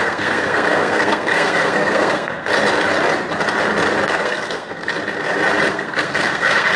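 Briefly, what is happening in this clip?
A sustained electrical arc from a short-circuit fault on a utility pole's power line, burning continuously with a loud, steady crackling buzz.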